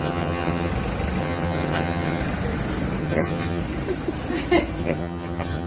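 Steady low rumble and hum of background noise, with a few short, sharp high sounds between about three and five seconds in.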